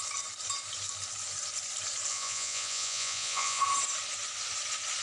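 Ground spice mixture of chili, cumin and coriander powder sizzling steadily in hot soybean oil with fried potato pieces, stirred in the pot with a spatula: the freshly added spices frying in the oil.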